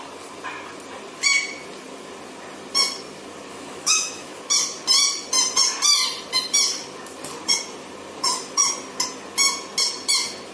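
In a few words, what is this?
squeaky toy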